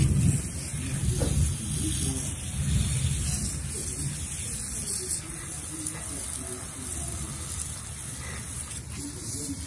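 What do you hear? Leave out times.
Water hissing steadily from a watering wand's shower nozzle as it sprays onto potted succulents.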